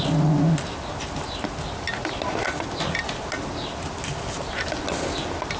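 A kitten's low, drawn-out growl during the first second, then scattered light knocks, taps and scratches as kittens climb and jump about a sisal-covered cat tower.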